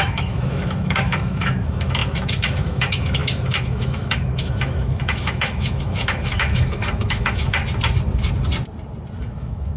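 Irregular light clicks and taps of small metal parts being handled under a truck, over a steady low rumble that drops away about eight and a half seconds in.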